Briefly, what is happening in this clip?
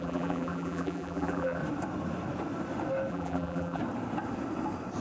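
Articulated electric tram rolling past close by on curved street track: a steady rumble of wheels on rail, with a few light clicks.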